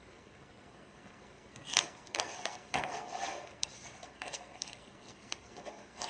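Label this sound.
paper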